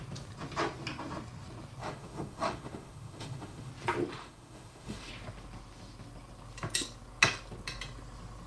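Small metal clicks and taps of screws and an Allen wrench handled against the aluminium plates of an off-axis guider and filter wheel as they are screwed together, scattered and light, with two sharper clicks about six and a half seconds in.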